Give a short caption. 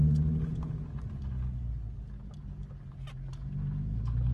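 Volkswagen Golf R32 Mk5's 3.2-litre VR6 engine, heard from inside the cabin.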